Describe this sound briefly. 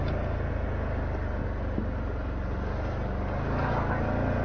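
Can-Am Maverick Sport 1000 side-by-side's Rotax V-twin engine running steadily while driving a dirt trail, with a few short knocks and rattles.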